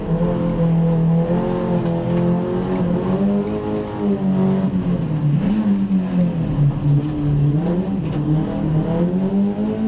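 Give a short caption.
Rallycross car's engine at racing speed, heard from inside the cockpit. Its pitch climbs and drops again and again as it is driven around the circuit.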